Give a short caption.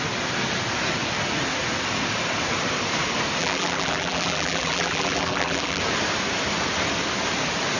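A waterfall rushing steadily, an even wash of falling water.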